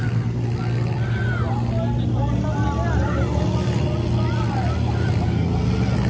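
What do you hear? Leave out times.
Several compact demolition-derby cars' engines running and revving hard, their pitch rising and falling as they accelerate and ram each other.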